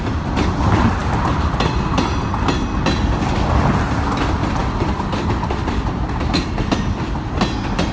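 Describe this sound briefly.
Freight hopper cars rolling across a wooden pile trestle: a steady clickety-clack of steel wheels over the rail joints, with brief high squeals from the wheels now and then.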